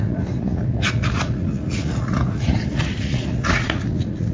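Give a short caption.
Paper pages of a paperback guidebook being leafed through by hand: a string of brief, irregular rustles and flicks.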